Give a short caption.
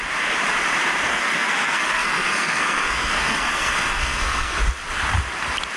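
Whitewater rapids rushing steadily around a kayak, heard close up from the boat.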